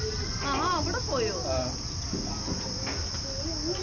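Steady high-pitched chorus of insects outdoors, with voices talking briefly about half a second in.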